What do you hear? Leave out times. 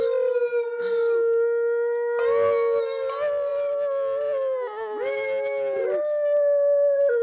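A dog howling.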